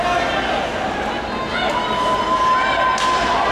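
Ice hockey rink sound: crowd chatter with a few sharp knocks of sticks and puck on the ice, two of them about one and a half seconds in and a second later, and a long held call rising over the crowd near the middle.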